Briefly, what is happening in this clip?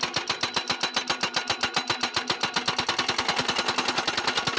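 Crash barrier post-driving machine hammering steel posts with rapid, evenly repeated blows over its running engine.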